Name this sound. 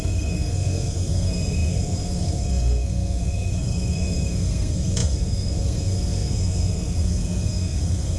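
rumble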